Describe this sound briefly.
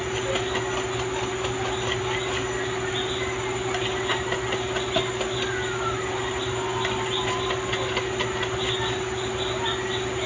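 Small brush scrubbing a watch movement part held in tweezers in a tin of cleaning fluid.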